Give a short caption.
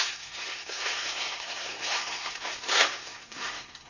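Thin plastic packaging crinkling as a small item from a survival kit is unwrapped by hand, with three sharper crackles.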